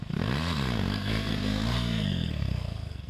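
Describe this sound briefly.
KTM Duke 390's single-cylinder engine running without its exhaust muffler, revved hard several times, its pitch climbing and dropping with each rev and shift.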